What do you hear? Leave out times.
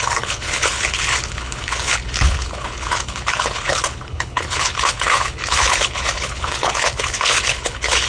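A plastic bubble-wrap package being handled and pulled open.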